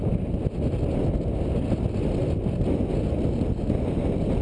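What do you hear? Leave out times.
Strong wind buffeting the microphone: a loud, steady, low rumble of noise with no pitched tone.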